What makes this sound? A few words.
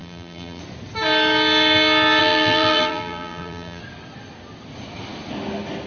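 train horn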